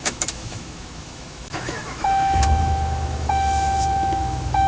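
Pickup truck cabin: the engine starts about two seconds in and runs on at a low, steady idle. Over it a dashboard warning chime sounds three long, even tones in a row.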